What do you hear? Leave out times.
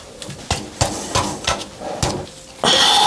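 Rubber crankcase breather hose on a Yamaha Virago 535 being worked loose by hand.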